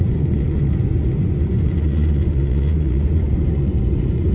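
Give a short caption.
Airliner cabin noise as the jet rolls slowly along the ground: a loud, steady low rumble of the wing-mounted jet engines and airframe, with no rise in thrust.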